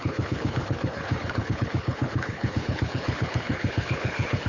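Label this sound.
motorcycle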